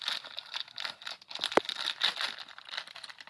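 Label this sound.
plastic packet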